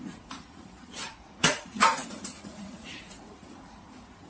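A handful of short, sharp knocks and taps from a plastic water bottle being set down and handled on a hard tabletop. The two loudest come about a second and a half and two seconds in.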